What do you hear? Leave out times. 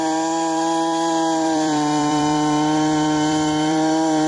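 Gas-powered Husqvarna chainsaw cutting into oak, its two-stroke engine held at high revs. The pitch sags and recovers as the chain is loaded in the cut.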